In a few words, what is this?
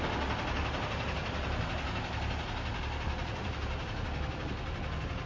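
truck engine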